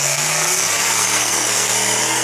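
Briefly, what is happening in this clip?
1952 Farmall Super M tractor with a transplanted 350 Chevy small-block V8 running hard while pulling a weight sled.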